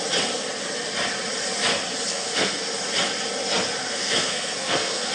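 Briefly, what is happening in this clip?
Rebuilt Bulleid West Country class steam locomotive 34027 Taw Valley's three-cylinder exhaust beating under steam with a steady hiss.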